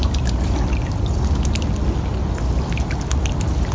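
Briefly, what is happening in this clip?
Lakeside ambience: water trickling and splashing softly as mute swans feed with their heads dipped in the lake, over a steady low rumble, with a few short bird calls scattered through.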